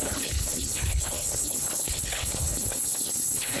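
Insects in dry scrub buzzing in a high, steady drone, with a few faint low thuds and brush rustling.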